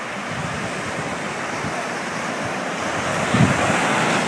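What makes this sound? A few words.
surf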